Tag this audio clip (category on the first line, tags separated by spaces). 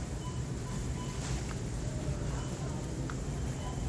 Soundscapes > Indoors
ambience counter groceries grocery-store Phone-recording shopping-cart